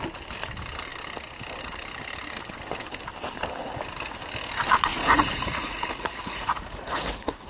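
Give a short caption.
Mountain bike rolling down a dirt forest singletrack, heard from the rider's own camera.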